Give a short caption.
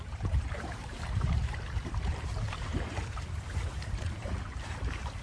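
Outdoor wind buffeting the microphone.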